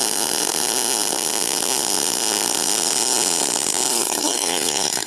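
MIG welding arc crackling steadily as a bead is run along a butt joint in 10-gauge steel plate, then cutting off abruptly about five seconds in as the torch trigger is released. After it, only a faint steady hum remains.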